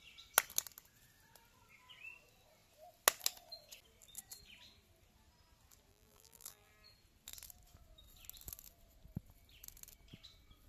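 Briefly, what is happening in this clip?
Birds chirping in the background.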